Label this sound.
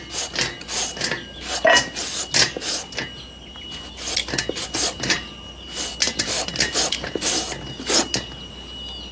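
papaya shredder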